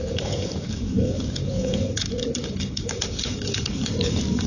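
Hands working inside a plastic wing-mirror housing with a small screwdriver: light handling noise, with a quick run of sharp clicks and taps about three to four seconds in, over a faint steady background.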